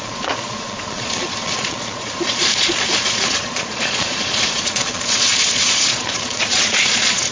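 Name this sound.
glove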